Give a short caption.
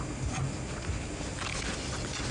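Sheets of paper being handled and shuffled: a string of short, crisp rustles.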